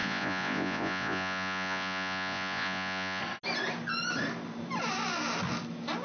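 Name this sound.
door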